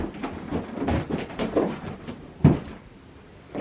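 Indoor handling noises: footsteps and scattered knocks as a cardboard box is carried into a room, with one louder thump about two and a half seconds in.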